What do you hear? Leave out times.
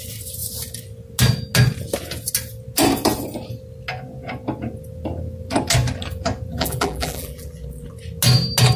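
Socket wrench with a hex bit working on a brake caliper's guide-pin bolt: scattered metal clicks and clanks as the bolt is tightened.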